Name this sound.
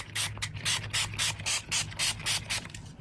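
spray bottle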